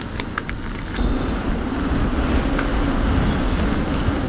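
Wind buffeting the microphone and tyre noise from a bicycle moving along a tarmac lane, with a steady low hum. It gets louder about one and a half seconds in as the ride picks up speed.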